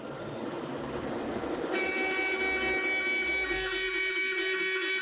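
Road traffic noise, then about two seconds in a vehicle horn blares and is held loud and steady through the rest.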